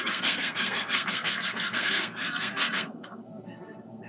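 A 1-inch paintbrush scrubbing oil paint onto a canvas in quick, repeated short strokes. The strokes stop about three seconds in, as the brush is lifted off.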